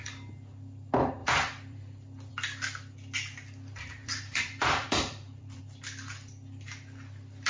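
Eggs being knocked against the rim of a stainless steel mixing bowl and cracked open: two pairs of sharp knocks, about half a second in and about four and a half seconds in, with another knock near the end. A steady low hum sits underneath.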